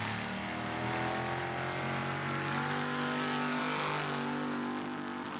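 Formula Offroad buggy's engine revving up sharply at the start, then held at high revs under full throttle in one steady, strong engine note.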